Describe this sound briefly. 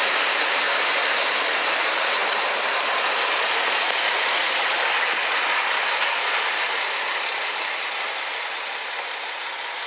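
JR West KiHa 47 series diesel railcars running into a station: the diesel engines and the wheels on the rails grow louder as the train approaches. The sound is loudest as the cars pass.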